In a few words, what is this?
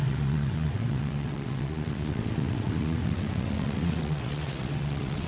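traffic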